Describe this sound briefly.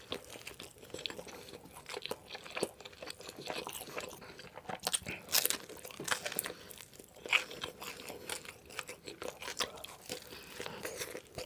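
Close-miked chewing and biting into a cheeseburger: an irregular run of crunches and mouth noises.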